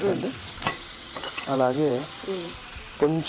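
Chopped onions and green chillies sizzling as they fry in oil in a pan, with a few clicks of a wooden spatula stirring against the pan about a second in.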